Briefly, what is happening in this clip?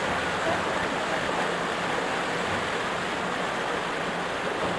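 Steady rush of water along the hull of a moving lake boat, with a faint steady engine hum underneath.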